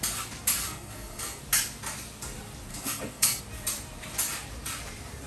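Clatter of utensils and containers from a takeaway kitchen counter: a few sharp clicks and knocks at irregular intervals, over a steady low hum.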